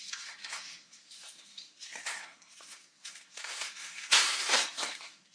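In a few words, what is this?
packaging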